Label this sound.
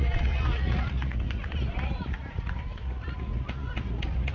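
voices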